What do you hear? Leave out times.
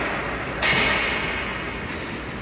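Ice hockey play.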